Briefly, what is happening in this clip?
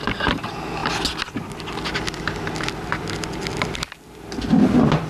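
A steady low electrical hum, with clicks and knocks as a ceramic cup and the espresso machine are handled and set in place.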